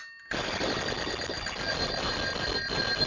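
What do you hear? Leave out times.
A wearable home-made instrument of many bicycle bells ringing.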